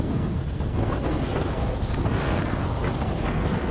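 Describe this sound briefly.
Heavy wind buffeting the camera's microphone on a motorcycle riding at road speed, with the motorcycle's engine running underneath as a steady low drone.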